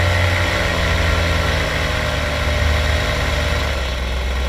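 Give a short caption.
Small aircraft engine and propeller running steadily in flight, heard close up with wind rush.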